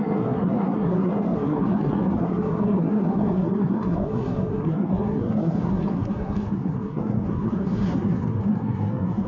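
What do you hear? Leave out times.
Road and tyre noise heard inside a Tesla Model 3's cabin as the electric car pulls away from a stop and gains speed.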